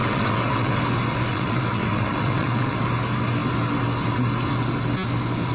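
Steady hiss with a low hum from an old video recording, and no other clear sound; the buggy's engine is not running.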